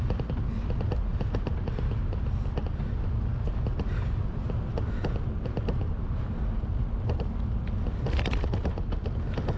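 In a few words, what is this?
vehicle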